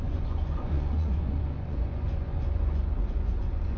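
Inside a moving city bus: steady low engine and road rumble.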